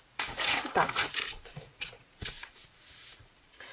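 A sheet of printed paper rustling as it is handled and laid flat on a table, with a short sharp rustle about two and a half seconds in.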